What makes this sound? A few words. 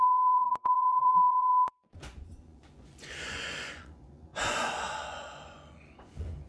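bleep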